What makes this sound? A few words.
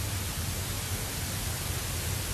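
television static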